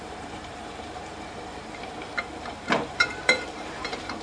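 Chicken pieces shallow-frying on low flame, a low steady sizzle. From about two and a half seconds in, a few sharp metallic clinks ring out as a fork knocks against the metal pan while the pieces are turned over.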